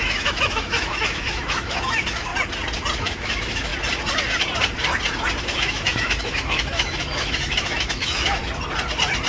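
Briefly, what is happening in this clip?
Continuous dense chatter of many birds calling at once, with many short overlapping calls and no single call standing out.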